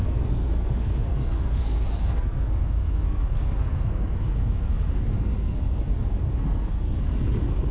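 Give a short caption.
Car driving at low speed: a steady low rumble of road and wind noise on the microphone.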